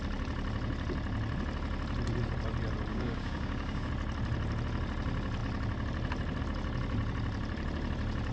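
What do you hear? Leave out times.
Boat engine running steadily at an even, low drone, with no change in speed.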